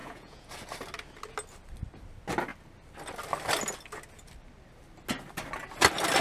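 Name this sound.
glass bottles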